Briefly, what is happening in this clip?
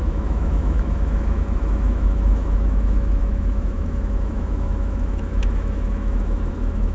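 Instant noodles cooking in a small frying pan on an induction cooktop, over a steady low rumble and a steady hum.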